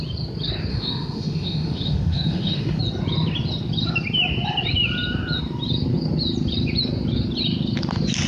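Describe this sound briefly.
Small birds chirping in a pine forest: many short, high notes repeating throughout, fairly quiet, over a steady low background hum.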